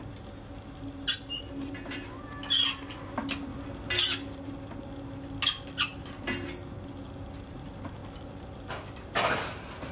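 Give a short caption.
Hand-cranked winch of a manually operated railway level-crossing barrier: metal gears and crank clinking and clanking irregularly as the wheel is turned.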